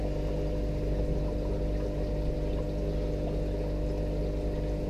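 Aquarium filter running: a constant low motor hum with water pouring and trickling over it.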